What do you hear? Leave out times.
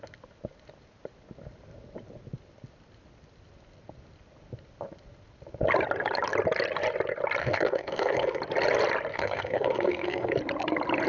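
Underwater, faint scattered clicks.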